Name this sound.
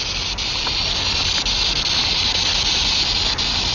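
radio static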